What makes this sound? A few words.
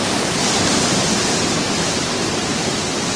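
wind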